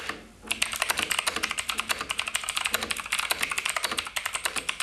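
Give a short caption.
Fmouse K902 tenkeyless mechanical keyboard with clicky blue switches being typed on fast and continuously: a dense stream of sharp key clicks, broken by a few short pauses.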